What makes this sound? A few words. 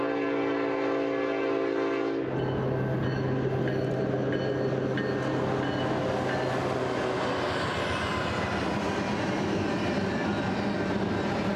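freight train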